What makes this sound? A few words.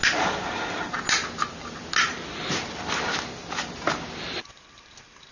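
fume extractor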